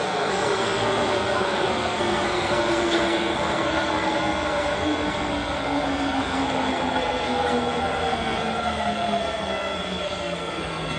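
Midosuji Line subway train running through the station: a rumble with a motor whine that falls steadily in pitch, and faint steady high tones above it.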